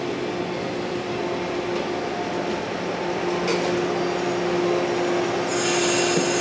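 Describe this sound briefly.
JR West electric train running slowly along the platform.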